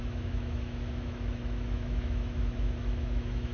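Steady room noise in a pause between words: a low, even rumble with a constant electrical-sounding hum over it, unchanging throughout.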